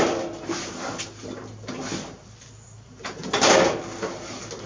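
The hood of a Craftsman LT1000 riding mower is dropped shut with a sharp knock. About three and a half seconds in, the front wheels are steered hard and the oversized tyre scrapes against the hood.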